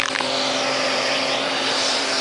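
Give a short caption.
Vacuum cleaner with a crevice tool running with a steady hum while it sucks up buttons, sequins and grit, which click and rattle irregularly as pieces are pulled into the nozzle, in clusters of several clicks.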